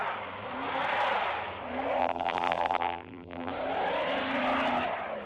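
A plow-equipped pickup truck's tires spinning in packed snow while its engine revs in repeated surges, rising and falling; the truck is stuck and the wheels are not getting grip.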